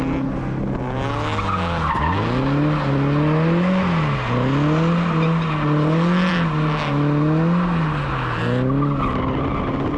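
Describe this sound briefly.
Toyota GR86's 2.4-litre flat-four engine revving up and down hard while the car drifts, with the tyres skidding and squealing on the pavement, heard from inside the cabin.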